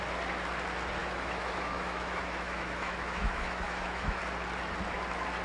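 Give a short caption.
Audience of school students applauding steadily.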